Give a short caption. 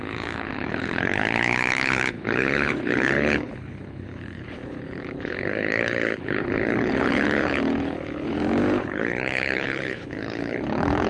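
Honda 400EX quad's single-cylinder four-stroke engine under way on a dirt trail, its revs climbing and dropping again several times as the rider accelerates and backs off.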